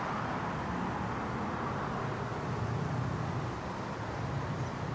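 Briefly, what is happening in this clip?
Steady city traffic noise rising from the streets below.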